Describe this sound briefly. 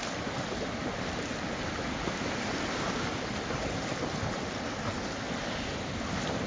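Sea waves breaking and washing on the shore, with wind buffeting the microphone.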